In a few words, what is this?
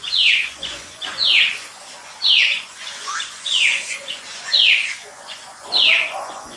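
bird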